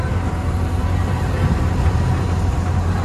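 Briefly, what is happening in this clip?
Auto-rickshaw's single-cylinder engine running steadily with the vehicle under way, heard from inside the open passenger cabin together with road and traffic noise.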